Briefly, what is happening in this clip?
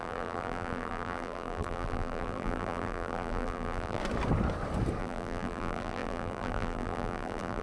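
HITWAY BK10S folding fat-tyre e-bike ridden over a rough, stony trail.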